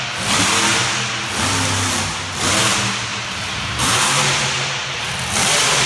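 Monster truck engine revving hard in repeated bursts, about one a second, rising and falling over a steady low running note.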